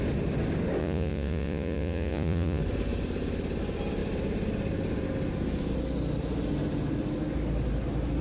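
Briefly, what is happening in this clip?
Paris Métro MF77 train pulling out of the station.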